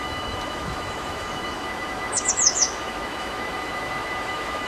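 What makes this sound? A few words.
bird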